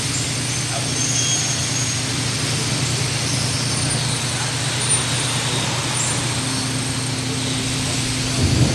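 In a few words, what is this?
drone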